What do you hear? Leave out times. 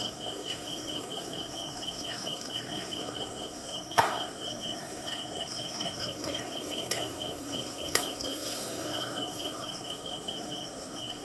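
Crickets chirping steadily in rapid pulse trains, a higher-pitched caller in short bursts over a lower, continuous one.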